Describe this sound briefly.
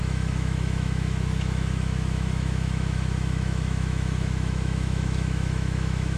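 A small engine running steadily at idle.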